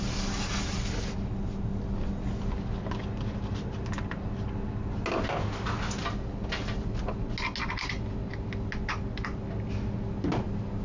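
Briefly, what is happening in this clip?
A compressed-air pastry spray gun being handled and its air hose coupled.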